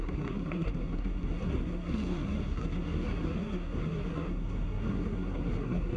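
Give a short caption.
Briggs & Stratton LO206 single-cylinder four-stroke kart engine heard onboard at racing speed, running hard at high revs.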